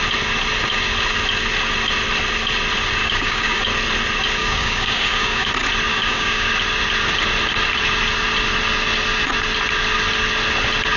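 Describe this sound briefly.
Antique officer's alarm clock ticking steadily, its balance wheel and spiral hairspring escapement giving a fast, even run of small ticks.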